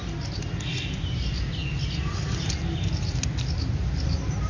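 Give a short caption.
Lollipop wrappers crinkling and rustling between fingers as they are peeled open, in several bursts of quick crackles, over a steady low hum.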